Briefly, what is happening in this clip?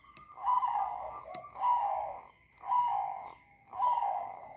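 Zebra dove (Bangkok-strain perkutut) singing.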